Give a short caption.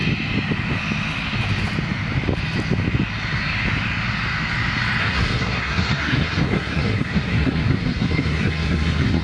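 Single-engine high-wing light aircraft's piston engine and propeller running steadily.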